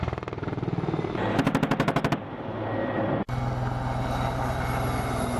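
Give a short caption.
Denel Rooivalk attack helicopter's rotor and turbine engines running in flight, a fast pulsing rotor thrum.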